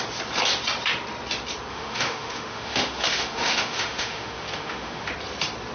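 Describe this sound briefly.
Scissors snipping through the plastic wrap of a compressed memory foam mattress, with the plastic crinkling in sparse clicks and crackles.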